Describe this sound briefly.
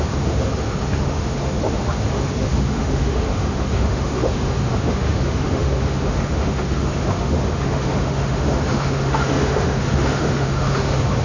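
Steady running and trickling water in shallow concrete fish ponds, with a low steady hum underneath.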